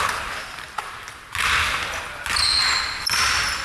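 A basketball bouncing on a hardwood gym floor, several separate thuds each echoing in the large hall, with short sneaker squeaks on the court about two and a half to three and a half seconds in.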